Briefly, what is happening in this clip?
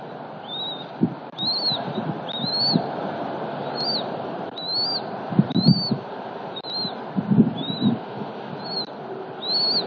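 Newly hatched bald eaglet peeping.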